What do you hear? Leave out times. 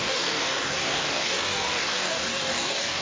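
Several 1/8-scale RC truggies racing on an indoor dirt track: a loud, steady mix of their motors and tyres that goes on without a break. A voice runs in the background.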